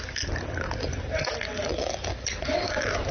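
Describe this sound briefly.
A child chewing a crisp-shelled sweet treat close to the microphone: irregular crunches and crackles with soft wet mouth sounds.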